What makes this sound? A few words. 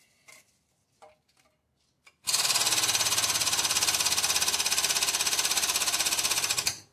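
impact wrench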